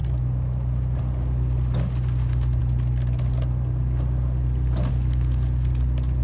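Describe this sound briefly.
A motorboat's engine running at a steady low hum.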